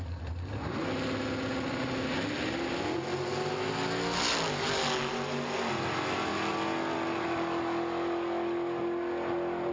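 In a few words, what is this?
race car engine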